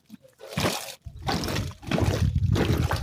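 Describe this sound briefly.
Water splashing and pouring in an irregular run.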